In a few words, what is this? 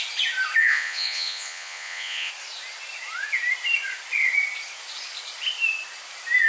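bird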